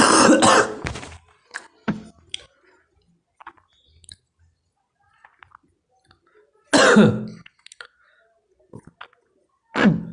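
A man coughing and clearing his throat: a long rough burst at the start, then two shorter ones about six and a half and nine and a half seconds in. Faint taps of a marker on a whiteboard come in between.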